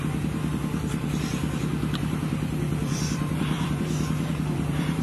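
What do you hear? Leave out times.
An engine running steadily with a fast, even pulsing hum. Over it come a few short crunches of centipedes being chewed.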